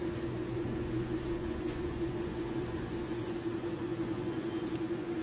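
Steady mechanical hum with one constant tone, over a level background noise. Faint light rustles and shuffles of papers and feet come and go.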